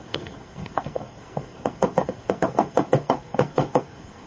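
Light, sharp tapping clicks from a hand-held NOCH Grass Master electrostatic flock applicator being shaken and tapped to sift the charged flocking fibres out of its hopper. The clicks are a few scattered ones at first, then a quick run of about five a second from about two seconds in.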